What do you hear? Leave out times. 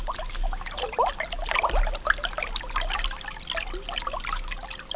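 Continuous bubbling, gurgling water, steady throughout, with a low rumble underneath.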